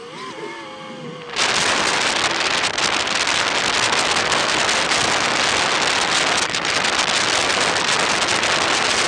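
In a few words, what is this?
vehicle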